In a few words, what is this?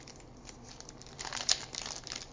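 card pack wrapper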